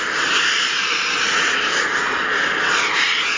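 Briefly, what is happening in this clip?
Bosch steam-station iron giving off a steady, continuous jet of steam as it is held over a knitted openwork piece to steam it.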